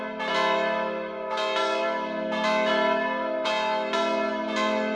Bells of St. Joseph church, Kraków, Poland - (742) Bells of St. Joseph church
Recording of bells of Saint Joseph church at noon on Easter Monday.
Recorded with Tascam DR100 MK3
województwo małopolskie, Polska, 5 April 2021, 12:00